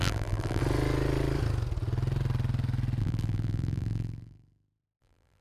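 Motorcycle engine running and revving, opening with a sudden whoosh, then fading out about four seconds in.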